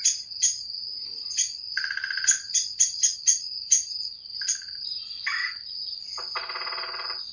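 Bird calls: a string of short, sharp high notes, some in quick runs, and then a harsh rolling call about six and a half seconds in. Beneath them is a steady, high insect drone.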